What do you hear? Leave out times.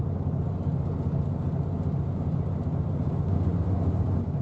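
Steady low engine drone, a deep hum that holds level without a break.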